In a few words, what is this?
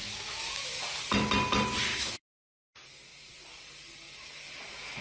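frying onions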